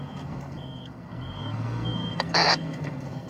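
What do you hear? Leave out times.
Mitsubishi L200 pickup backing up.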